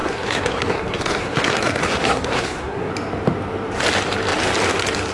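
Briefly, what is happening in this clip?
Plastic courier mailer bag crinkling and rustling as it is cut open with scissors and handled.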